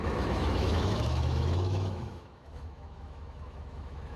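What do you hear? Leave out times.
Rock buggy engine at high throttle, its pitch rising with tires spinning on wet rock.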